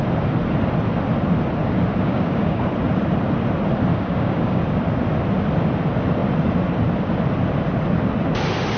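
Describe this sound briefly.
Steady rushing of a small river's whitewater cascading over rock ledges.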